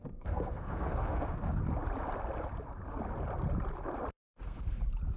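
Shallow seawater sloshing with wind on the microphone, a steady rushing noise. It cuts out completely for a moment about three-quarters of the way through, then resumes.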